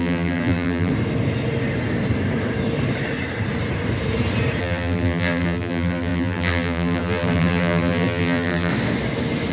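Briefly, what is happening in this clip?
Double-stack intermodal freight train's container well cars rolling past: a steady rumble and rattle of steel wheels on the rails.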